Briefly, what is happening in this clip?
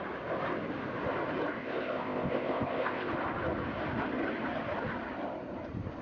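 Roar of a Blue Angels F/A-18 Super Hornet's twin jet engines as it flies past overhead.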